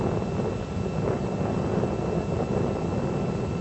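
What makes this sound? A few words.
rocket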